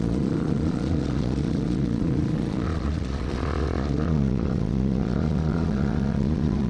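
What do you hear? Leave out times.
Sport quad's 400cc single-cylinder four-stroke engine running at a steady cruise, heard from on board.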